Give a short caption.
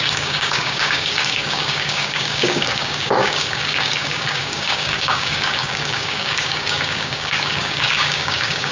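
Peanuts and sliced garlic frying in a pan, a steady sizzle dotted with small crackles and pops.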